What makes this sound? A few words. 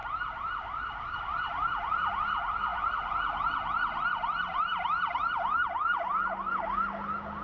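siren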